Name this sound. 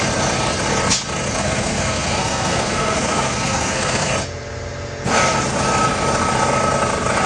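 impact wrench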